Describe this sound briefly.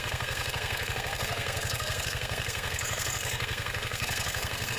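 Piaggio MP3 500 scooter's single-cylinder engine running.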